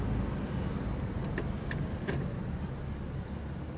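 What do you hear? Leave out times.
Car driving, heard from inside the cabin: steady engine and road noise with a low rumble, and a few short clicks and rattles scattered through it.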